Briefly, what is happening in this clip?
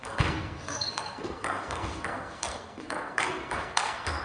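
Table tennis rally.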